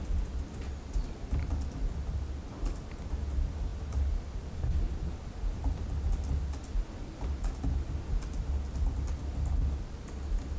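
Laptop keyboard typing: scattered soft key clicks over a steady low hum.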